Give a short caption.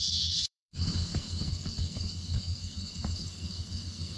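Summer insect chorus: a dense high-pitched buzz that swells and fades in quick, even pulses over a low rumble.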